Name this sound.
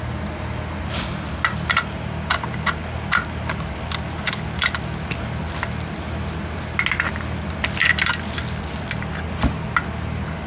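pull station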